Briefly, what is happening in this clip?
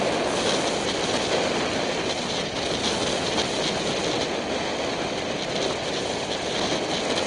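Steady wind rush and road noise on a helmet-mounted camera while riding a 2007 Kawasaki Ninja 250 motorcycle, swelling and easing slightly with speed.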